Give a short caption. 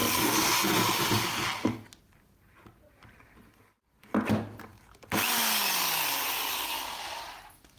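Electric drill driving a hole saw through the plastic wall of a bucket, running in loud stretches with a brief break, its pitch wavering as the teeth bite.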